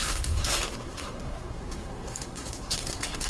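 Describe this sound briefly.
Hands handling trading cards and foil card-pack wrappers.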